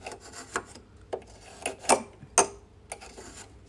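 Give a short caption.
Knit binding tape being pushed through a metal 18 mm three-fold binder attachment on a coverstitch machine with an awl and tweezers.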